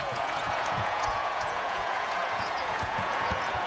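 A basketball being dribbled on a hardwood court, a run of short low bounces, over the steady noise of an arena crowd.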